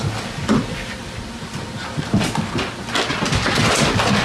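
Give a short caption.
Five-week-old Portuguese Water Dog puppies playing.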